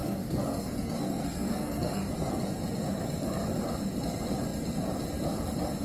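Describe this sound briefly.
Bellagio fountain's water jets at full height, a loud steady rush of spraying water crashing back onto the lake.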